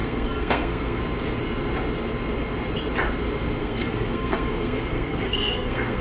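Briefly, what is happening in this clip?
Hand-pumped hydraulic engine hoist working.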